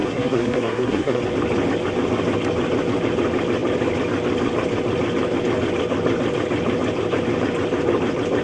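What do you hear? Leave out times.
Maytag MVWP575GW commercial top-load washer spinning at speed in its drain-and-spin cycle, an even motor-and-tub hum with a steady whir. The load is a heavy hardback phone book, a deliberately unbalanced load, yet the spin runs steadily without knocking or banging.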